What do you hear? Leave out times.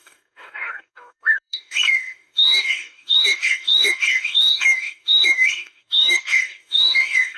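Female grey francolins calling: bursts of short, sharp, rising notes.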